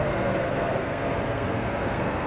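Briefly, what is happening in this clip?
C-130 Hercules's four Allison T56 turboprop engines running steadily on the ground, propellers turning.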